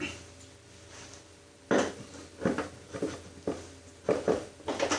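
A garden tractor's rear wheel being worked onto its axle: a string of short knocks and clicks as the wheel hub meets the axle shaft. The first knock, about two seconds in, is the sharpest.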